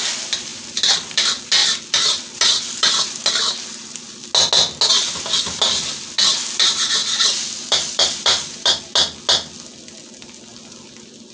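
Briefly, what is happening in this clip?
Egg frying and sizzling in a hot hammered steel wok while a metal spatula scrapes and clinks against the pan in quick repeated strokes.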